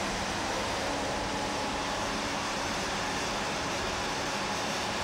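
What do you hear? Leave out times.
Liebherr R962 hydraulic excavator's diesel engine running loud and steady under digging load, with whining tones that waver up and down as it works.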